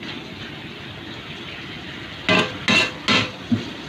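Metal spatula clanking against a steel wok as chicken is stirred: three sharp knocks in quick succession about two and a half seconds in, then a softer one just before the end.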